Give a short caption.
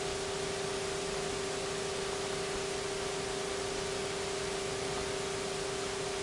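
Steady aircraft cabin noise as heard through the cockpit intercom feed: an even hiss under a hum held at one unchanging pitch, with the PA46 Meridian's turboprop running at constant power.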